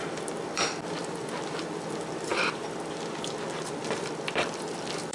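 A fork stirring a stiff cheese dough of melted mozzarella, almond and coconut flour, egg and chives in a bowl: a soft, crackly scraping, with a few sharp clicks of the fork against the bowl, the loudest about half a second in.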